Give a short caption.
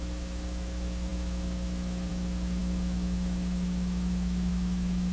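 Steady electrical hum: one strong low tone with fainter higher tones above it, no change in pitch or level.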